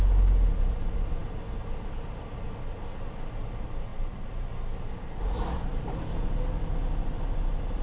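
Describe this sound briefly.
Cab noise of a Freightliner Cascadia semi-truck driving at town speed.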